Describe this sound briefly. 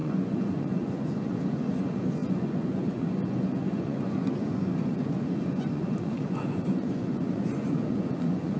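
Cabin noise of an Airbus A330-200 landing.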